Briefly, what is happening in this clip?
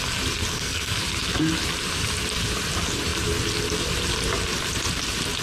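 Bacon-wrapped enoki mushrooms sizzling in hot oil in a wok, a steady hiss dotted with small crackles, with occasional touches of metal tongs as the bundles are turned.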